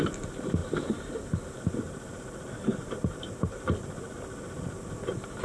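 About a dozen irregular dull thumps and knocks as divers in scuba gear and fins move about the deck of a small dive boat, over a low steady hum.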